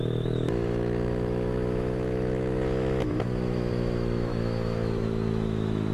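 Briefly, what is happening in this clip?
Small motorcycle engine under way at speed.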